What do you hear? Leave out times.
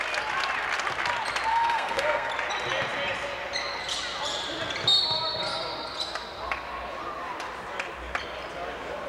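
Basketball game in a gym: a ball dribbling on the hardwood floor, with voices from players and spectators echoing around the hall.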